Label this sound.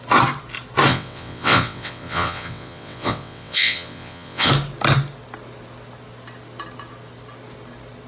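can opener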